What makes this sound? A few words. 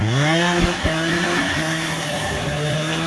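snowmobile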